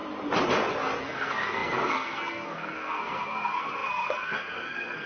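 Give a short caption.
A NASCAR stock car crashing, heard from onboard.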